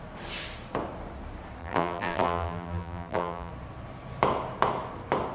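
A series of about eight sharp, irregularly spaced taps and knocks, each with a short ringing tail, plus a brief hiss near the start.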